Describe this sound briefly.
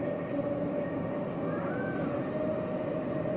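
MTR C-Train metro car running, heard from inside the car: a steady rumble of wheels and running gear with a steady mid-pitched whine over it.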